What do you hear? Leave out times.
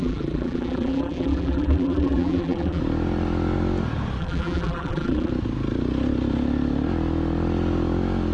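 KTM 250 EXC-F Six Days single-cylinder four-stroke enduro engine running under load on a trail, its pitch rising and dropping repeatedly as the throttle is opened and shut.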